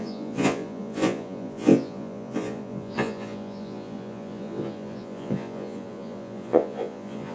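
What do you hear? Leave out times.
Kitchen knife slicing garlic cloves on a plastic cutting board.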